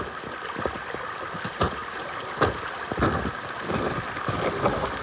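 A small stream trickling steadily through a snowy channel, with a few sharp clicks about one and a half and two and a half seconds in.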